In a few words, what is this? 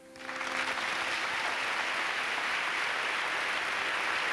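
applause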